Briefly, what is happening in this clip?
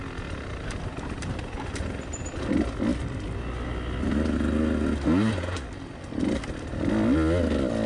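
Two-stroke Husqvarna enduro dirt bike engine being ridden off-road, revving up and down in quick surges as the throttle is worked.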